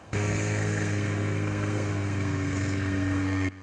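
Off-road 4x4's engine running hard at steady high revs as it churns through deep mud, the note held without rising or falling. It cuts in about a third of a second in and cuts off suddenly just before the end.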